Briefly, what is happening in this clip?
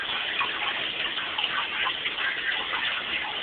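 Aquarium water trickling and bubbling, with faint irregular ticks.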